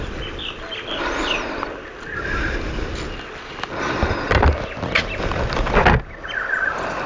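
Clattering, knocking handling noises, with two loud knocks about four and a half and six seconds in, over faint bird chirps.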